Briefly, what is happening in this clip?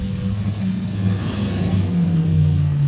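Embraer EMB-120 twin turboprop landing. Its propeller and engine drone falls in pitch as it passes over the threshold and touches down.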